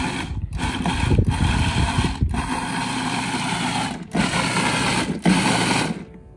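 Food processor chopping charred tomatoes and chilies into salsa. It is pulsed in about six short runs of one to two seconds each, with brief breaks between them.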